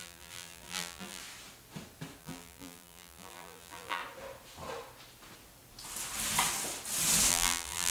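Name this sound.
paint roller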